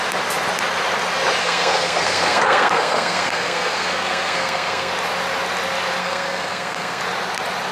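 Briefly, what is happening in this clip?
Steady outdoor worksite noise with many small irregular clanks and clicks, typical of a tracked excavator working at a distance.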